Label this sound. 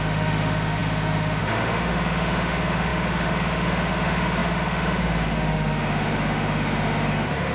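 tractor engine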